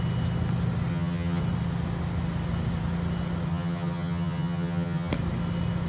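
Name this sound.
reversing alarm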